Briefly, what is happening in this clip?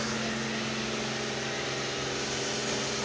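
Steam locomotive 3801, a NSW C38-class Pacific, standing with steam up: a steady hum with held tones over hiss.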